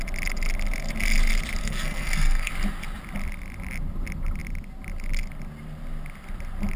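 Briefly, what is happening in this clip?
Audi Q5 driving through deep snow, heard from a camera mounted on its side: wind buffeting and snow spray against the camera with a low rumble underneath. The noise rises and falls unevenly.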